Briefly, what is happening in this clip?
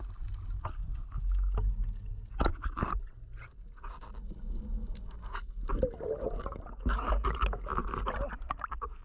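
Water sloshing and gurgling around a diver's camera in and under the sea, with a steady deep rumble and many irregular knocks and clicks from handling.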